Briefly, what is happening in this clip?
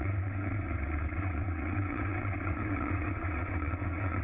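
Racing kart engine running hard close to the microphone, loud and steady, its pitch shifting a little with throttle through the corners.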